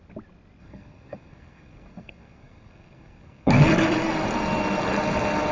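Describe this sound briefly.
Proboat Miss Geico 29 RC catamaran's 1500kv brushless motor and hull on the water, heard from on board.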